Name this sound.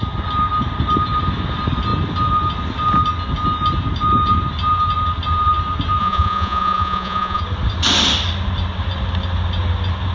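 crossing bell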